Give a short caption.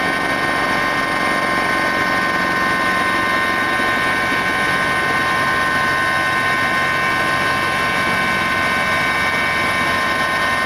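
Helicopter in flight heard from inside the cabin: a steady, unchanging engine whine with several tones over the rotor and airframe noise.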